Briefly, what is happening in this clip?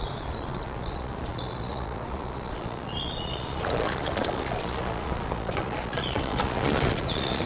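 Small birds singing faintly in short, high chirping phrases over a steady low background rush.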